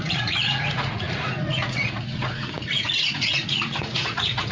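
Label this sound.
budgerigar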